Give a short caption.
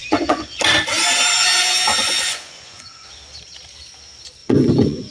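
Cordless drill with a 5/16 nut driver backing out three screws from a push-mower engine's top cover.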